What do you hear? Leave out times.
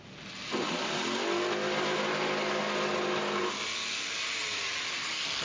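Ridgid corded jigsaw starting up and cutting through a thin hardboard sheet.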